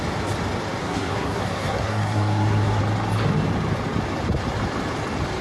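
Steady vehicle noise with a low engine drone for about a second and a half in the middle, and a single sharp knock about four seconds in.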